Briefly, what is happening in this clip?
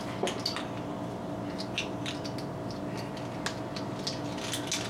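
Small clicks and taps of a measuring spoon and spice jar as garlic powder is measured out and added, scattered irregularly over a faint steady hum.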